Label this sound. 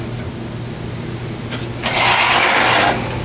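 rubbing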